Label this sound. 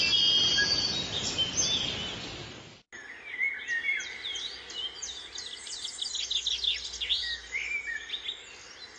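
birds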